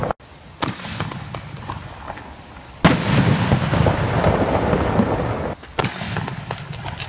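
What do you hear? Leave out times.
5-inch aerial canister shells firing one after another.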